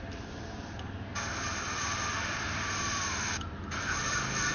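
Airbrush spraying: a steady hiss of air starting about one and a half seconds in, cutting out briefly about three and a half seconds in as the trigger is released, then starting again.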